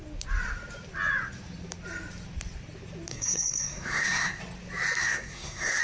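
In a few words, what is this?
crow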